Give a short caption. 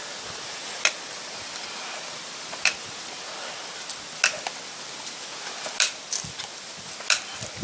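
Hoof nippers cutting through a horse's hoof wall during a trim.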